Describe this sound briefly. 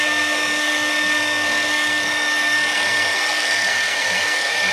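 A CNC wood router's high-speed spindle runs steadily with a constant high whine over dense cutting noise as its bit carves a relief into a wooden board.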